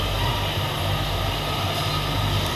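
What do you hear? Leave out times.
Ice hockey rink during play: a steady low hum with a slow pulse under faint, indistinct rink noise.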